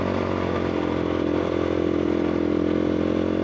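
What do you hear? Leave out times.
KTM 350 EXC single-cylinder four-stroke dirt bike engine running under way.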